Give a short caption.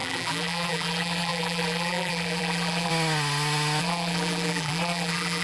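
Two-stroke chainsaw cutting through a felled tree trunk at high revs. Its engine note dips and climbs back many times.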